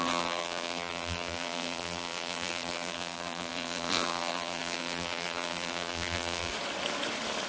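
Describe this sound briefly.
Thick curry gravy bubbling and sizzling softly in an iron kadai, while a metal spatula stirs it with now and then a scrape or clink against the pan.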